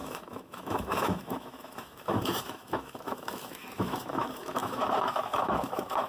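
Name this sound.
plastic wrap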